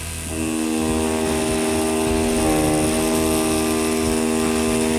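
Tattoo machine running with a steady hum that starts about half a second in, its pitch dipping briefly around the middle.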